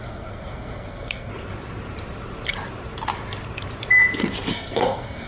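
A person chewing a bite of a pickle sandwich, with scattered soft crunches and mouth clicks. There is a brief high-pitched tone about three and a half seconds in.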